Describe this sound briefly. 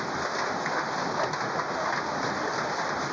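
Hail and heavy rain pelting down on the ground, a loud, steady, dense hiss of stones and drops that never lets up.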